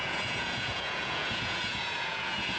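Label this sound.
passenger train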